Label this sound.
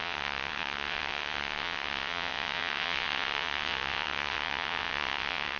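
traffic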